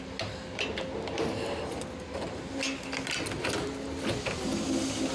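Scattered metal clicks and clinks from a garage door section being lowered and its roller wheels worked into the track, over a faint steady hum.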